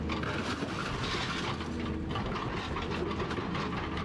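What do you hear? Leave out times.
Metal clanking and rattling continuously, dense knocks over a steady low mechanical drone, loud throughout.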